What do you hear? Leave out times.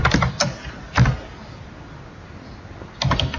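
Computer keyboard being typed on: irregular keystrokes in short runs as a formula is entered.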